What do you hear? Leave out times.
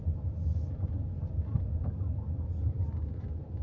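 Camper van driving, heard from inside the cab: a steady low rumble of engine and road noise.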